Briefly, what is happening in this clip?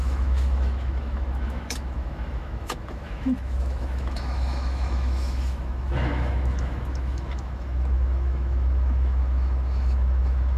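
Slurping and chewing on a raw geoduck siphon.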